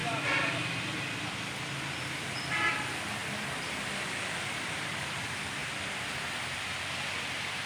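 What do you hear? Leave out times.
Heavy rain falling steadily on a road: a continuous hiss.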